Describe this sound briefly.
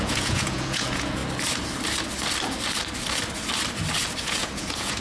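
Paper euro banknotes being counted by hand: a quick, steady run of crisp flicks and rustles as each note is snapped off the stack.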